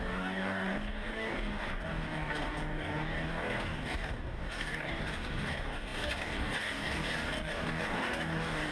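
Race car engine heard from inside the stripped cabin, revving hard, its pitch rising and falling with throttle and gear changes, over steady tyre and surface noise.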